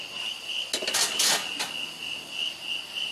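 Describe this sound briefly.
Steady, shrill insect chorus pulsing throughout, with a short metallic clatter.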